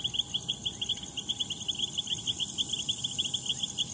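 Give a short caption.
Crickets chirping in a dense, rapid trill.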